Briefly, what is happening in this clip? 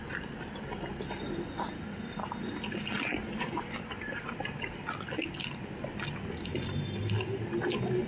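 Close-up chewing of two people eating rice and egg curry by hand, with irregular sharp mouth clicks and smacks.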